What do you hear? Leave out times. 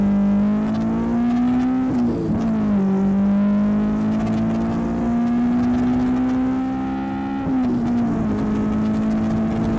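Honda VTEC four-cylinder, a B18C head on a B20 bottom end, heard from inside the car's cabin at full-throttle acceleration.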